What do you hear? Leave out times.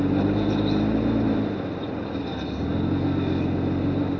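1997 Lexus LX450's 4.5-litre straight-six engine running at low revs as the truck crawls along at walking pace.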